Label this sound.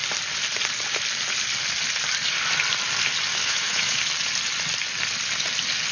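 frying fish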